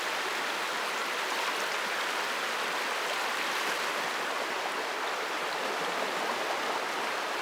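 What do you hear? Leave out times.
Shallow, rocky river rushing over stones, a steady noise of running water.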